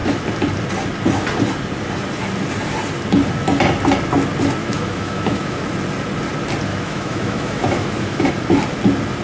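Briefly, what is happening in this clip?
Wooden spatula stirring and scraping tomato sauce in a frying pan.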